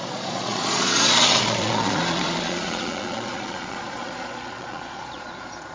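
A motor vehicle driving past: its engine swells to its loudest about one and a half seconds in, then slowly fades away.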